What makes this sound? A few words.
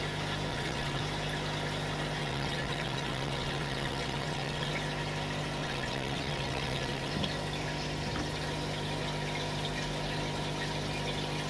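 machine hum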